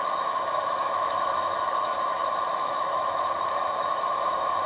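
Steady, even hiss with a constant mid-pitched hum running through it, without any change or rhythm.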